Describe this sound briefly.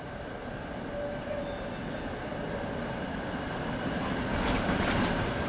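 Two coupled Tatra T3 trams (a T3SUCS and a T3SU with accelerator control) rolling in and passing close by. The running noise grows steadily louder.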